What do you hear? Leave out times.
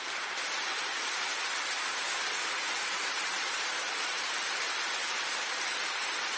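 Steady heavy rain, an even hiss with water streaming off a roof edge.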